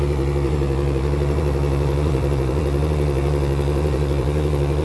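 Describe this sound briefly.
Generator engine running steadily under electrical load from a water-tank resistance load bank.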